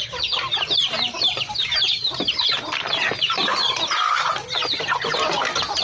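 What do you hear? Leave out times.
Flock of chickens, hens with chicks and young birds, clucking and calling continuously as they feed.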